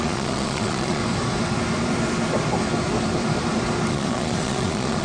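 Passenger train running, heard from inside the coach: a steady rumble with a faint steady hum over it.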